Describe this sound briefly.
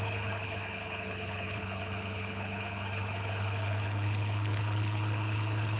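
Motorcycle engine running at a steady cruise with rushing wind and road noise, its pitch drifting gently up and down as the speed changes.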